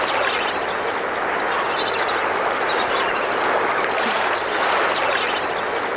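Steady rushing water, an even hiss with no distinct events.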